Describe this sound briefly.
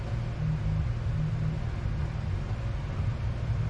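A steady low rumble that does not change.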